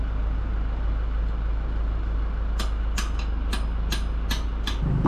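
About three seconds in, a quick run of about seven sharp metal clicks, roughly three a second, as the tyre is worked back onto the Yezdi Adventure's spoked motorcycle rim by hand. Under them runs a steady background hum.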